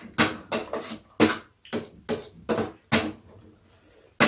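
Close-up eating sounds: a run of short, wet chewing and lip-smacking noises, about two a second, from people eating spicy braised chicken.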